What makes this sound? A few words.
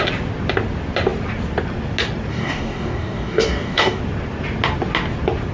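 plastic cup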